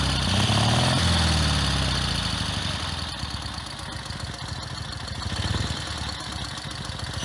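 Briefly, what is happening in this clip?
1940 BMW R12's side-valve flat-twin engine idling.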